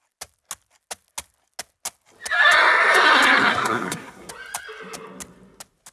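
A horse whinnying once, loud, its pitch falling, over hooves clip-clopping on hard ground about three steps a second.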